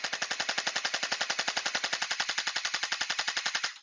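Battery-powered Anstoy Glock-style gel blaster firing full-auto through a chronograph, a rapid, even rattle of about a dozen shots a second that stops abruptly just before the end.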